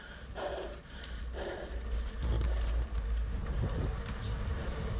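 Wind rumbling on the microphone of a moving road bike, with road noise, loudest about halfway through.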